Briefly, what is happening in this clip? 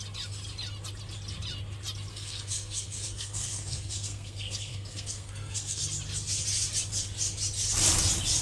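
A flock of small aviary finches chirping and fluttering, many short high calls overlapping without pause.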